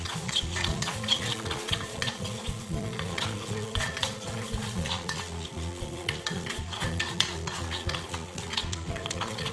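Garlic cloves, shallots and onion frying in sesame oil in a clay pot, sizzling steadily while a slotted wooden spatula stirs them, with frequent small scrapes and clacks against the pot.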